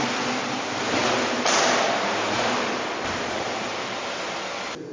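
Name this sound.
quadcopter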